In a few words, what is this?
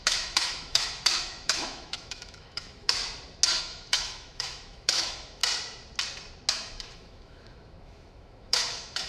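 lightsaber blades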